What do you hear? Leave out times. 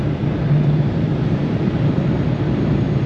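A truck's diesel engine heard from inside the cab, pulling at low speed.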